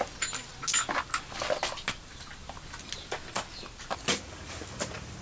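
Hands folding and pressing a sticky mass of raw chicle gum on a plastic sheet: irregular wet smacks of the gum and crinkles of the plastic.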